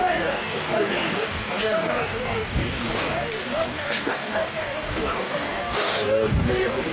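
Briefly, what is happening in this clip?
Indistinct voices of spectators and players talking around an outdoor football pitch.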